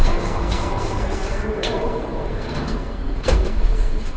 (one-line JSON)
{"title": "essen, VHS, elevator", "date": "2011-06-08 23:15:00", "description": "Driving with the elevator inside the VHS.\nEine Fhart mit dem Aufzug innerhalb der VHS.\nProjekt - Stadtklang//: Hörorte - topographic field recordings and social ambiences", "latitude": "51.45", "longitude": "7.01", "altitude": "84", "timezone": "Europe/Berlin"}